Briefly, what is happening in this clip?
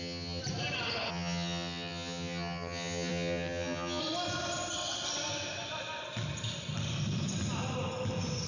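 Sounds of a basketball game in a gym: the ball bouncing on the hardwood court, shoes squeaking in short high chirps, and players calling out, all echoing in the large hall.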